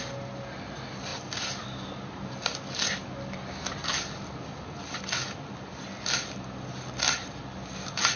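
Kitchen knife chopping green chillies on a cutting board: a sharp tap about once a second, over a faint steady hum.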